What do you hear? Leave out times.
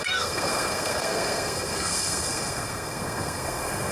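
Steady wash of sea waves and wind at the shoreline.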